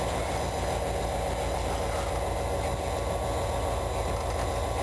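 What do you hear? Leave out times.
Freight train moving slowly: autorack cars roll by with a steady rumble, and the diesel locomotive's engine runs as it draws near.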